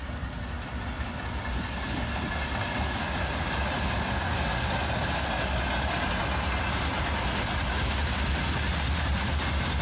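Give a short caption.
Freight train hauled by a BKG1 electric locomotive passing at close range: a continuous rumble and rattle of wagon wheels on the rails.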